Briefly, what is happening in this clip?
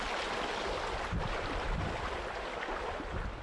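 Rushing spring snowmelt runoff: a continuous hiss of running water, with wind rumbling on the microphone.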